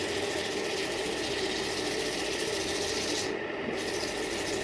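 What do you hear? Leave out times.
A steady machine hum.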